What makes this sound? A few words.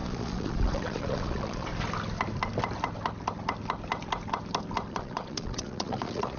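knife chopping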